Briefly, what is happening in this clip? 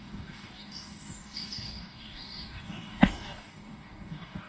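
Scattered high-pitched chirps and short falling whistles.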